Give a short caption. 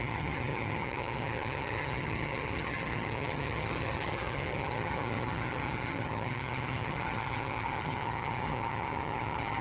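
The small petrol engine of a KisanKraft walk-behind paddy reaper running steadily, driving the cutter bar through standing rice.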